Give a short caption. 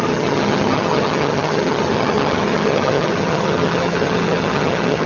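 Steady drone of running aircraft machinery beside a parked C-130H Hercules: an even rush of noise with a constant hum under it.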